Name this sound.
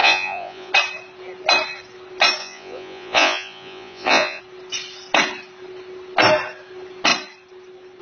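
hammer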